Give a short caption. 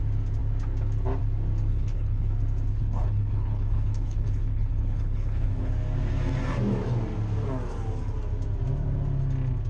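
Cabin sound of a Mazda Miata race car's four-cylinder engine holding a steady low drone as the car creeps along without acceleration after a throttle cable problem. Other race cars pass several times, their engine notes sweeping past and falling in pitch.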